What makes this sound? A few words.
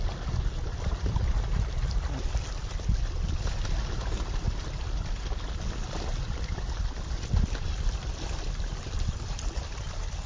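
fish splashing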